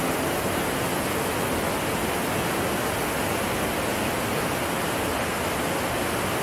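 Steady, even rush of a mountain waterfall and its stream cascading over boulders.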